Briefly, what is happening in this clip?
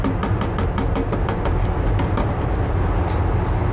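Metal can of Plasti Dip knocking against the rim of a glass jar as it is held upside down and jiggled to drain the last of the rubber coating.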